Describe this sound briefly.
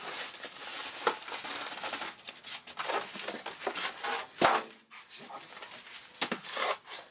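Styrofoam packing lid rubbing and squeaking as it is pulled off a bandsaw shipping box, with plastic wrapping rustling and handling clatter.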